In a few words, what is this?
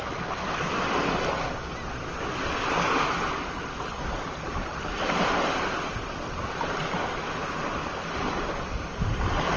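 waves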